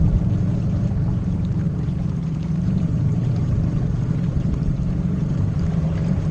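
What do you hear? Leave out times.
Suzuki DF20A four-stroke outboard motor running steadily at low speed, pushing a small aluminium boat.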